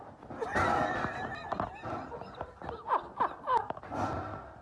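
People snickering and laughing in short, high squeals and yelps, with a sharp click about two seconds in.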